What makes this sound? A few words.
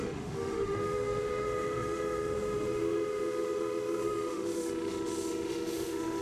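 steam whistle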